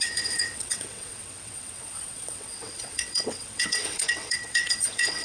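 A spoon clinking against the cup as the tea is stirred: quick, ringing taps in a short spell at the start, then a pause of about two seconds, then a longer spell of quicker clinks.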